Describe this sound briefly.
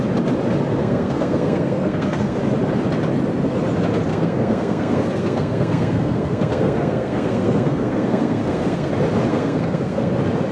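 Freight cars of a double-stack container train rolling across a steel trestle bridge: a loud, steady noise of wheels on rail and cars rattling over the steel structure.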